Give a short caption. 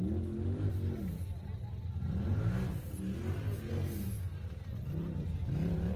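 UTV engines revving hard and rising and falling in pitch as a side-by-side works up a steep rock climb, over the chatter of spectators' voices.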